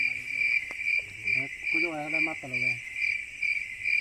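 Crickets chirping steadily at night, a high, even pulse about twice a second.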